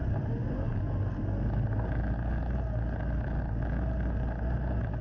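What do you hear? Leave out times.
Steyr-Puch Haflinger's air-cooled flat-twin engine running under load as the vehicle drives off-road.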